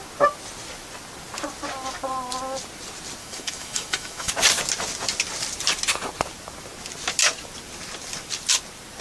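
Chickens clucking: a few short clucks, then a drawn-out call about one and a half seconds in. After that come several sharp clicks, the loudest about seven seconds in and another near the end.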